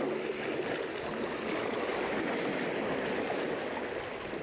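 Small waves washing against the rocks of a seawall, with wind rushing on the microphone in a steady, even noise.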